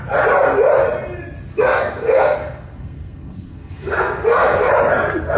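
Dog barking in a kennel block, the barks echoing off the walls: two barks about half a second in, two more about one and a half seconds in, then a longer run of four or so near the end.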